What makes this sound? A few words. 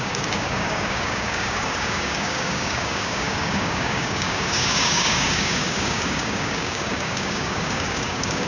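rain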